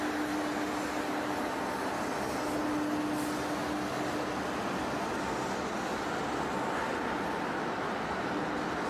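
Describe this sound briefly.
Heavy workshop machinery running, with a large lathe turning a rusty steel cylinder: a steady, noisy drone with a low hum that swells and fades several times.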